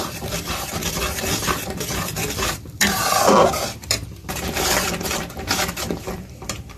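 A metal spoon scraping and knocking against a metal kadai as a thick masala paste is stirred and fried, with a faint sizzle. The paste is being fried until the oil separates from it.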